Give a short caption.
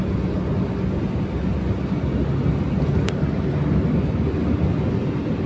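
Mitsubishi Strada diesel pickup cruising at road speed, heard from inside the cab: a steady low engine and road hum.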